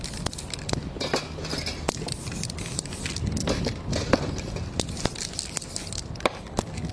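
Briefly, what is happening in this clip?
Aerosol spray paint cans hissing in short bursts, with many sharp clicks and knocks from the cans being handled and set down.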